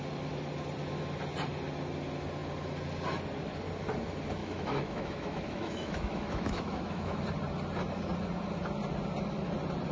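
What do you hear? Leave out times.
A large Komatsu PC400LC crawler excavator's diesel engine running steadily while its steel tracks clank and squeak as it travels, with scattered sharp clanks from the track links.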